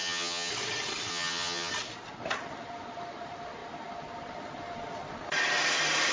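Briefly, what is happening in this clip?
Band saw ripping lengthwise through a bark-covered log.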